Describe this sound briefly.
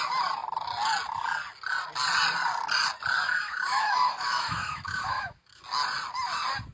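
A large flock of demoiselle cranes calling in flight: a dense chorus of many overlapping calls.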